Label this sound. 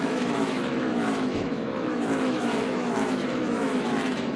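race car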